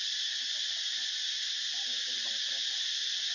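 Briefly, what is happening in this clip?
Dense, steady chorus of insects: a continuous high buzzing that never breaks or changes in loudness.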